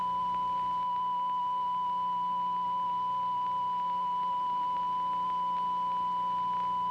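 Television colour-bars test tone: one steady, unwavering high beep that starts abruptly and holds at a constant level, over a faint low hum. It is the signal that the station has gone off the air.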